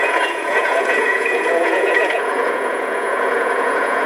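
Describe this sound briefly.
Muffled, thin-sounding noise of cable logging machinery with scraping and rattling. Its character changes abruptly several times.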